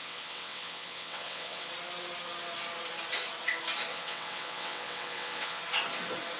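Steady background hiss with a faint low hum, broken by a few faint clicks and taps about three seconds in and again near the end.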